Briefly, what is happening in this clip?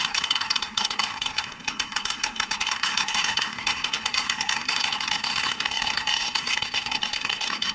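Dense ratcheting and clicking of small mechanical devices on a wooden board, worked by strings the dancer pulls. It runs on with a brief gap early on.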